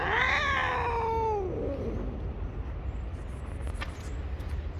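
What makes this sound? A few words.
cat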